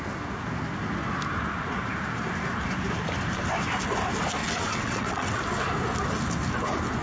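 German Shepherd dogs running up through grass, with short dog sounds repeating from about halfway through over a steady hiss.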